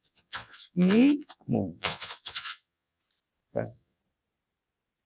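Typing on a computer keyboard, with a quick run of keystrokes about two seconds in. A man's voice speaks in short snatches between the keystrokes.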